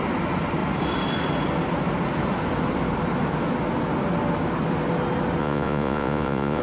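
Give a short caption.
A Namboku Line subway train running into the underground station behind full-height platform screen doors and slowing to a stop: a steady rumble with a faint steady whine.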